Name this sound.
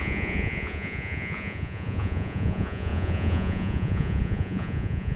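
traffic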